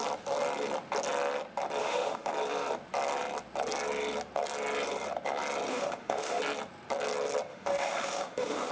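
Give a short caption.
A coconut-processing machine working a coconut.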